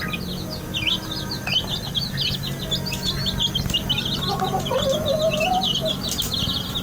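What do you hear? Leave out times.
Eighteen-day-old chicks of native village chickens (ayam kampung) peeping continuously in quick, high chirps, with a few low clucks from the mother hen.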